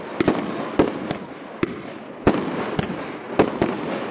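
Aerial firework shells bursting in a display: about ten sharp bangs at uneven spacing, some in quick pairs, over a continuous hiss and crackle.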